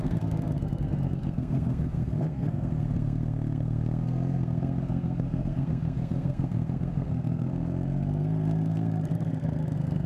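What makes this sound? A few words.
motorcycle engine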